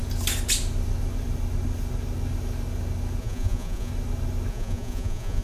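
Two short scratches of a marker on a whiteboard about half a second in, over a steady low room hum.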